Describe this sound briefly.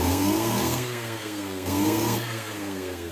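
Kioritz RMB-series brush cutter's small two-stroke engine being revved.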